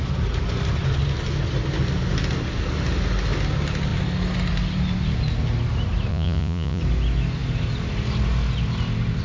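Steady low outdoor rumble, with small birds chirping now and then above it.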